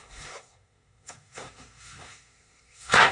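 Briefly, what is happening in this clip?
Sheets of paper being handled: a run of rustles and crackles.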